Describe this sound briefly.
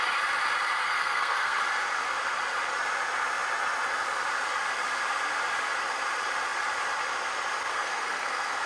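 Gas forge burner running with a steady, loud hiss while it heats a steel knife blade to a glow.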